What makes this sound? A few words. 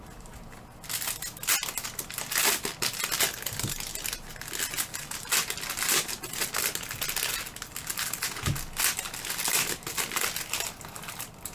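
card pack wrapper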